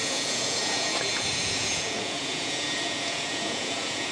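Oxy-fuel torch flame hissing steadily against a leather welding glove, with a faint steady whistle and a couple of light clicks about a second in.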